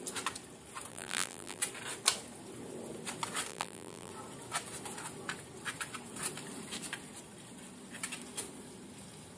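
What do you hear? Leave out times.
Pet skunk scratching and rummaging in a box: irregular scratches and light taps in clusters, with short pauses between.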